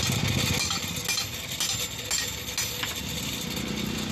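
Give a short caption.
Hand hammer striking a steel blade on an iron block anvil.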